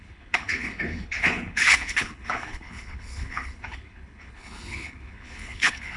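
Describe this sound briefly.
Allen key knocking and scraping against a motorcycle's front fork and brake caliper.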